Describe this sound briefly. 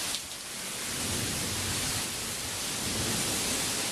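Heavy wind-driven thunderstorm rain, a steady dense hiss, with strong wind gusting.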